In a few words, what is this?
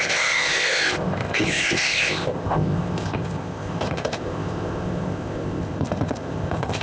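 electric drill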